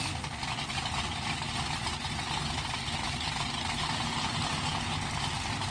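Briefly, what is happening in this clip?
Lifted mud trucks' V8-type engines running and revving under load as a stuck pickup is pulled out of the mud on a tow strap.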